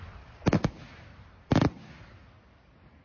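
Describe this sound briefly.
Aerial firework shells bursting.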